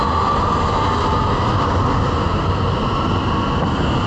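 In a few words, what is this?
train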